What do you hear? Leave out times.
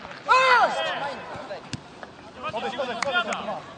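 Sharp thuds of a football being kicked and players shouting on the pitch.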